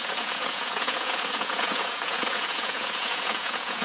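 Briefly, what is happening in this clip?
Steady rain falling on the leaves and flower clusters of a garden shrub: an even hiss of countless small drop impacts, with scattered individual drop ticks.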